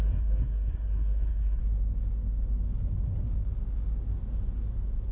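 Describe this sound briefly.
Peugeot 406 sedan on the move: a steady low rumble of engine and road noise.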